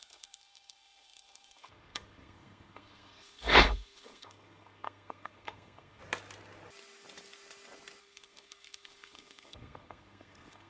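Small flush side cutters snipping the protruding leads of freshly soldered capacitors on a circuit board, heard as scattered sharp clicks. A single loud knock a little over three seconds in stands out above them.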